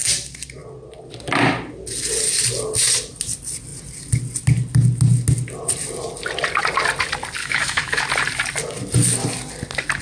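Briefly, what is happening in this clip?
A steel blade prying and tearing the fibrous husk of a coconut: stretches of scraping and ripping of fibres broken by sharp clicks and knocks.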